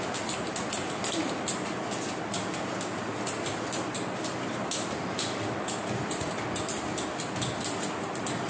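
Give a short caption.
A speed skipping rope being turned fast, giving a rapid, even run of light ticks as it strikes the floor over a steady hiss.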